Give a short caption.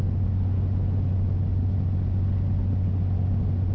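Piper PA-28 light aircraft's piston engine and propeller running at low power on the ground, heard from inside the cabin as a loud, steady drone.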